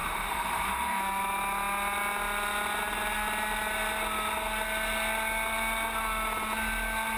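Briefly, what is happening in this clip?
Racing kart engine at high revs through a lap, heard from onboard over low wind and road rumble.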